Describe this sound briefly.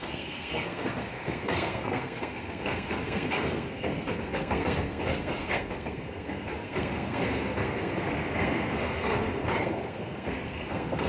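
Wheels of a moving passenger train rolling over the rails of a steel girder bridge.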